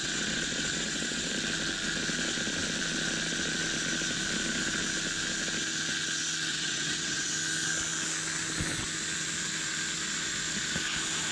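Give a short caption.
Paramotor engine and propeller running at a steady pitch in flight: a constant drone with a high whine over it.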